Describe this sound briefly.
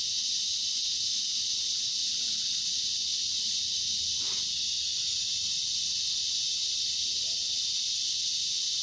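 Steady, high-pitched insect chorus from the tropical forest, an unbroken shrill hiss, with a few faint short calls underneath.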